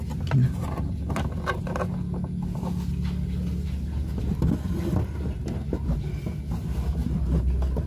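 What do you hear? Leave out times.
Handling noise of a cable being fitted into the ports on the back of a TV: fumbling.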